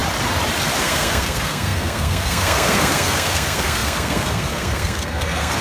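Small ocean waves washing up on a sandy beach, with wind buffeting the microphone, a steady even rush.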